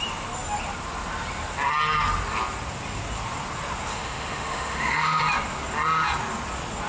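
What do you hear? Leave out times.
Chickens calling: a few short, nasal, honk-like squawks spread out over the stretch.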